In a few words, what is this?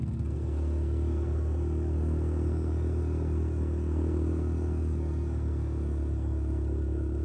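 ATV engine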